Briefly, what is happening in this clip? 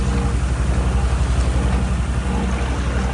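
A sailboat's engine drones at a steady, low pitch.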